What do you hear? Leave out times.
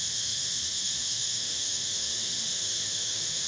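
Steady outdoor ambience.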